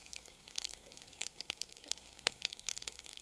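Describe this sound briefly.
Hardwood campfire crackling faintly.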